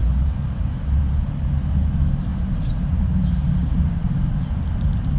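Steady low rumble of traffic crossing the highway bridge overhead.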